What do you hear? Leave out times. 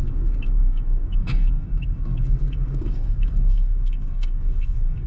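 Car engine and road drone heard from inside the cabin.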